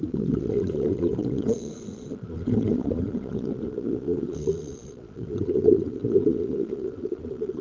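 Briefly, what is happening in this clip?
Scuba diver breathing through a regulator underwater, breath after breath.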